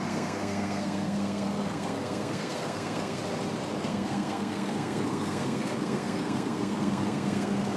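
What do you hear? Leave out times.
Small belt-driven peanut roasting machine running: a steady whirring noise with a low hum, broken by a few sharp knocks and a short stretch of rattling clatter.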